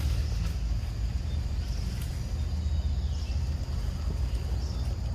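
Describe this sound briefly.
Outdoor ambience: a steady high insect drone over a low rumble, broken by a few brief clicks or rustles.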